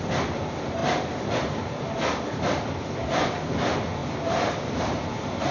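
TEPO-AUTO TP-1201-1 tunnel car wash machine running: a steady hiss of water spray with a rhythmic swishing that comes in pairs, about once a second.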